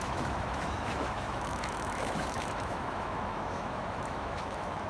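Steady rush of a shallow river running fast over a gravel riffle, with a few faint ticks.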